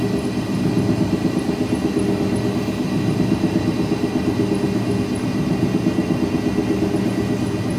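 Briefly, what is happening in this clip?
Two coin-operated launderette front-loading washing machines in their spin cycle together: a steady low drum hum with a fast rotating rhythm and a faint high whine.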